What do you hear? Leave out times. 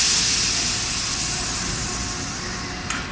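Tobu 8000 series train 8111F letting off compressed air from its brakes as it readies to depart.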